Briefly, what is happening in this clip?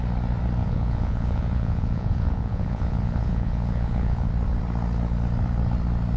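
Case 830 tractor engine running steadily under load while it drives a snowblower through drifted snow.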